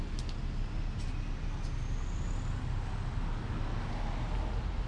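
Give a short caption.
Road traffic: a steady low rumble of motor vehicles.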